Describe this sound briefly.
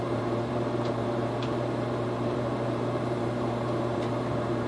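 A steady machine hum made of several fixed tones.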